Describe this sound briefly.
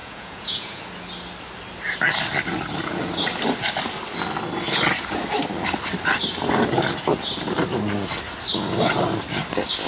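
Two Boston terriers play-fighting.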